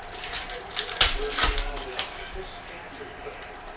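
Foil trading-card pack wrapper crinkling and tearing as it is ripped open by hand, with the sharpest rips about one and a half seconds in.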